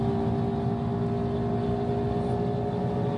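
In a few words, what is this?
car exhaust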